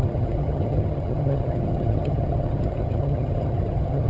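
Piper Warrior II's four-cylinder Lycoming engine and propeller running at low taxi power, a steady low drone heard inside the cabin.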